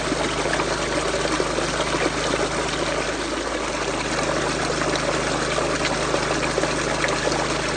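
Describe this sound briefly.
Water trickling and running steadily over a stream weir, dipping briefly a few times.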